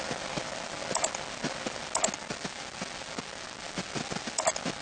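Three computer mouse clicks, each a quick pair of ticks; the first two come about a second apart and the third about two and a half seconds later, over faint hiss.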